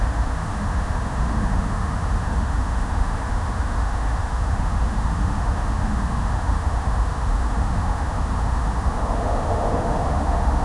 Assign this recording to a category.
Soundscapes > Nature